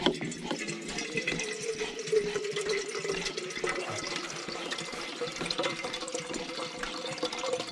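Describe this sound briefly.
Water running from a jug's spout into a stainless steel kettle, its pitch rising steadily as the kettle fills.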